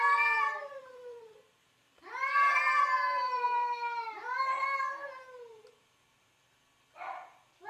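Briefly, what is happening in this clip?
Domestic cat meowing.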